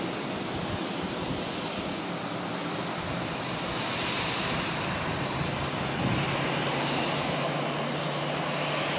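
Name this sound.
jet engine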